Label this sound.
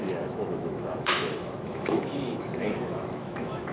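catcher's mitt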